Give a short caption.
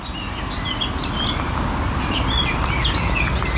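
Outdoor birdsong: several small birds singing and chirping in quick, repeated short notes over a low, steady background rumble.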